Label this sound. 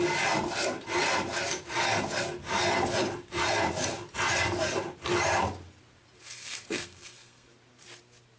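spokeshave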